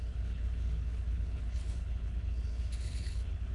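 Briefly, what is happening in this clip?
Freight train of boxcars rolling past at close range.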